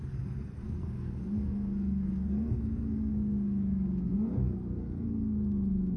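Dodge Charger Scat Pack's 392 (6.4-litre) HEMI V8 heard from inside the cabin as the car slows down. The engine note sinks in pitch, then steps briefly back up three times as the eight-speed automatic shifts down.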